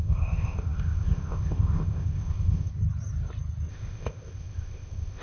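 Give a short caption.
Forest ambience: a steady high-pitched insect drone over a low rumble of wind on the microphone, with scattered small clicks and rustles.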